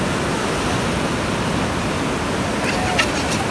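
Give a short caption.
Ocean surf washing steadily onto a sandy beach, a continuous rush of breaking waves.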